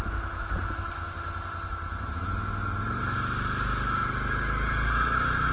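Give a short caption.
Four-wheeler (ATV) engine running as it rides a dirt trail.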